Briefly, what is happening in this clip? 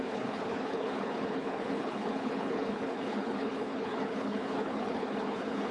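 Steady mechanical hum with two low droning tones from a Doppelmayr Garaventa funicular car at the station platform.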